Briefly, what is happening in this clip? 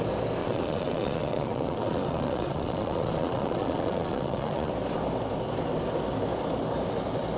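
Benchtop oscillating edge belt/spindle sander running steadily as a wooden template is sanded against it, with a faint motor hum under the sanding.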